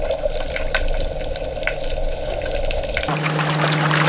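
Water streaming and splashing as a set net packed with mackerel and horse mackerel is hauled up out of the sea. A little past three seconds in, the sound changes suddenly: a steady low engine hum from the boat comes in under brighter splashing.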